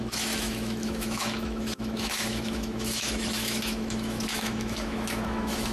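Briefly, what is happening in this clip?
Crisp fried corn tortilla chips being picked up by hand and dropped into a skillet of simmering red sauce: irregular dry crackles, rustles and light clatters, over a steady low hum.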